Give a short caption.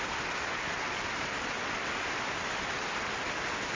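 Sustained applause, with the children of the choir clapping.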